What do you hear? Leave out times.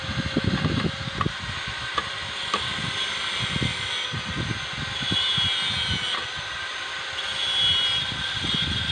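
Wind buffeting the microphone in irregular gusts, with a few light metallic clicks as steel rebar is bent into stirrups on a nail jig with a bending lever. A faint steady high tone and intermittent faint chirping sit in the background.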